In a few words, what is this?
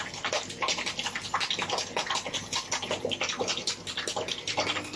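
shaken container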